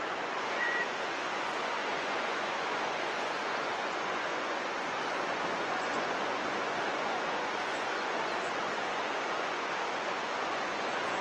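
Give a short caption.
Steady wash of surf on a beach.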